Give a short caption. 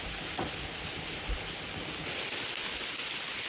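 Light rain, quiet, with scattered raindrops ticking at irregular moments.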